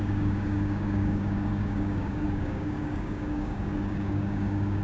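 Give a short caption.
Running turbine-generator units of a pumped-storage hydroelectric plant heard in the machine hall: a steady deep hum with a couple of steady higher tones above it, over a constant mechanical rush.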